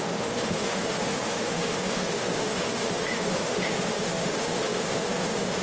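A steady hiss at an even level, with a couple of faint short high chirps about three seconds in.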